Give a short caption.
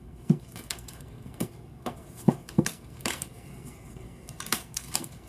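Plastic shrink wrap being slit with a hobby knife and peeled off a metal tin box: scattered clicks and taps against the tin, with crinkling of the plastic.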